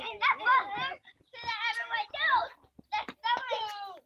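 Young children's high voices shouting and chattering in several short bursts with brief pauses.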